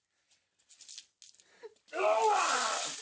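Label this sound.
water splash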